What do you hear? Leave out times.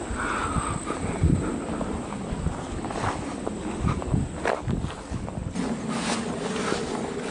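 Footsteps of a person walking through grass and dry marsh vegetation, with the handheld microphone picking up uneven rumbling and a few clicks.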